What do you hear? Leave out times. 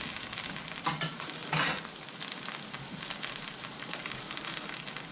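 Folded rice paper pizza frying in a non-stick pan, a steady sizzle with fine crackles.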